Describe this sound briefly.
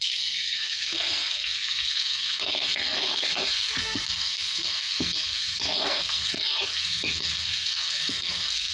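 Pieces of gond (edible gum) frying in hot ghee in a kadhai, puffing up as they cook: a steady sizzle with frequent crackling pops.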